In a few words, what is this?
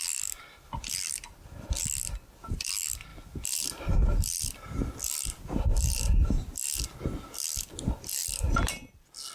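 ratchet wrench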